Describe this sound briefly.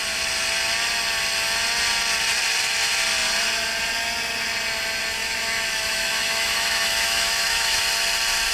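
DJI Phantom 2 quadcopter hovering: the propellers give a steady buzzing whine that wavers slightly in pitch as the motors adjust.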